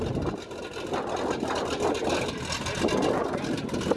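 Engine of a 1970s four-speed drag car running as the car backs slowly out of a driveway. The deep low rumble eases about half a second in.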